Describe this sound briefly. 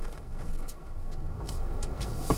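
Car driving into a gravel parking lot, heard from inside the cabin: a steady low rumble.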